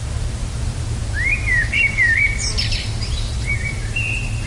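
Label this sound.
bird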